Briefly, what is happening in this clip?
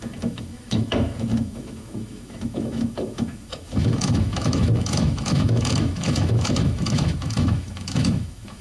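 Metal clicks and rattles of a hand tool working the fixing screw of a boiler's new plate heat exchanger back into place.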